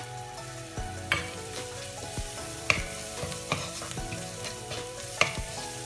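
Chopped onions and spices frying in butter in a non-stick kadhai with a soft sizzle, stirred with a wooden spatula that knocks against the pan several times.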